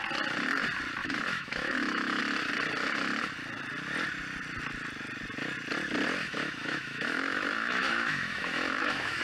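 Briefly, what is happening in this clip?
2013 KTM 250 XC-F's single-cylinder four-stroke engine revving up and falling back over and over under the rider's throttle.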